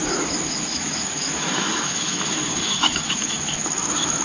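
Insects, cricket-like, keeping up a steady high-pitched trill, with a brief run of quicker chirps in the first second and a half and a faint click about three seconds in.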